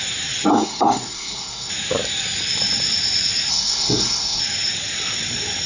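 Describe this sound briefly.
Scattered sharp taps and clicks of puppies' paws and claws on a ceramic tile floor as they paw at a grasshopper.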